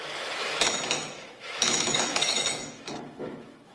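Construction work on a building site: bursts of rapid, ringing metallic strikes from tools, in two clusters about a second apart over a steady rushing background, fading out near the end.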